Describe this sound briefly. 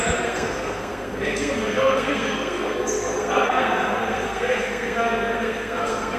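Echoing sports-hall ambience during a basketball timeout: faint, indistinct voices with occasional basketball bounces on the wooden court.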